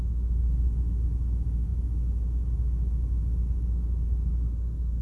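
Cessna 172SP's four-cylinder Lycoming engine and propeller heard from inside the cabin: a steady, deep drone at reduced power for the descent to landing.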